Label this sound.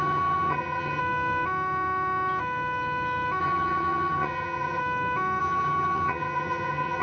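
siren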